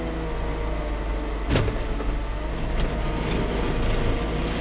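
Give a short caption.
Cat 257D track skid steer's diesel engine running steadily.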